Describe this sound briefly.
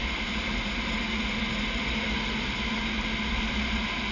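Steady rush of air over a glider's canopy in flight, heard from inside the cockpit, with a steady low hum underneath.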